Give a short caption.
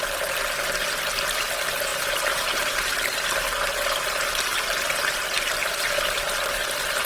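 Steady rain falling: an even hiss with a fine patter of drops that runs on unchanged.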